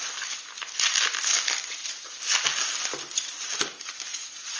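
Plastic bubble wrap crinkling and rustling as it is pulled off a small box by hand, with scattered sharp crackles.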